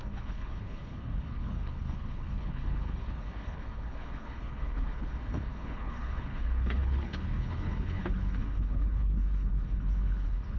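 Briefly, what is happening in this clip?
A car driving along.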